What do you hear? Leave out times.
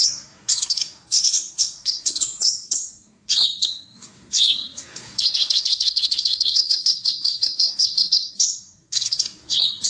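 Crimson sunbird (burung konin) singing.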